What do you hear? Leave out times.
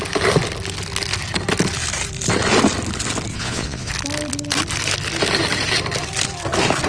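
Plastic biscuit wrappers crinkling and tearing as Parle-G packets are ripped open by hand, with biscuits clattering lightly into a cardboard box.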